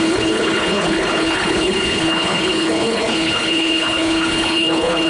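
Radio-controlled scale model of a Bell 206 helicopter in flight. Its drive and rotors make a steady whine, a thin high tone held over a lower hum.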